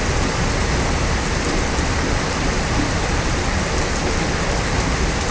Rain sound2
愛知 豊田 rain